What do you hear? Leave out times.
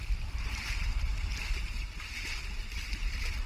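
Wind buffeting the microphone and water rushing and splashing along the hull of a small sailing dinghy under sail in choppy water.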